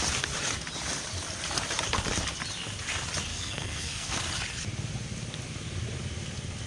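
Wind noise buffeting a handheld camera's microphone, a continuous low rumble, with crackly rustling as people brush through large, wet elephant-ear plant leaves. The sound eases off just before the end.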